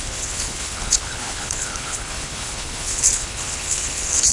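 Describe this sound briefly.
Wild turkey foraging in dry leaf litter on burned ground: faint scattered ticks and scratches of its steps and pecking.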